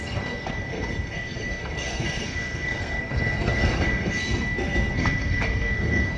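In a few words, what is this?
freight train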